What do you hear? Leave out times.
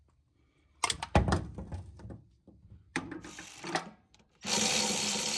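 Light metal clinks and clicks of small parts and tools being handled, a few louder knocks.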